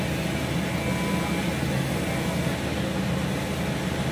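Komatsu hydraulic excavator's diesel engine running steadily while its grapple arm works.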